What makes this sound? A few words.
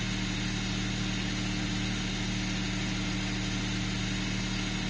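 machine hum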